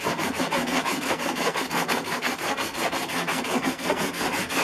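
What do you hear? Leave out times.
Hand block sanding of cured EverCoat body filler on a model airplane's fuselage, sandpaper rubbed back and forth in fast, even strokes to bring a built-up ridge back down.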